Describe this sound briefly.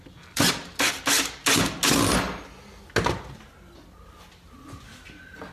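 Cordless drill/driver run in short trigger bursts, driving screws through washers into a honeycomb solid scooter tire.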